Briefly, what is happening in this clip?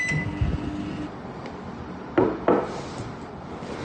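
A microwave oven's door knocks shut and its keypad beeps several times in quick succession; afterwards, a run of scattered clinks and taps of a utensil against a glass food container.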